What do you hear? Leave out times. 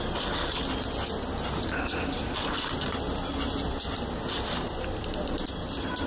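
Soft rustling and faint scattered clicks of small folded paper triangles being handled and pushed into a 3D-origami piece, over a low steady background hum.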